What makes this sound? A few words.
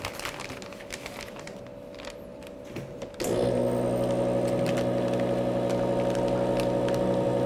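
vacuum sealer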